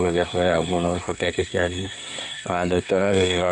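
A man talking over a steady, high-pitched chirring of insects, likely crickets.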